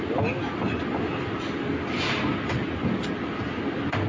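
Heavy cleaver knocking and tapping on a thick wooden chopping block while a grouper is cut up. The knocks come a few times, irregularly, over a steady rumbling background noise.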